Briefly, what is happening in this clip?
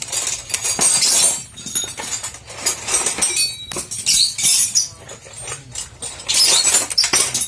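Metal clinking, scraping and rattling of tools and small parts being handled against a motorcycle engine, in quick irregular clusters of clicks with short pauses between them.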